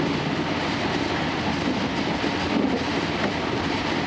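Steady running noise inside a 12-series passenger coach (SuHaFu 12) on the move, with the drone of the coach's own diesel generator engine underneath.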